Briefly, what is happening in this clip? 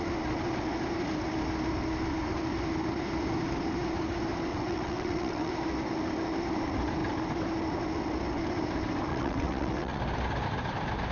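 Miniature 2-6-0 steam locomotive running steadily upgrade.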